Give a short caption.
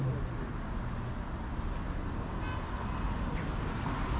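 Street traffic at an intersection: cars passing and pulling away, with a steady low rumble and engines rising in pitch.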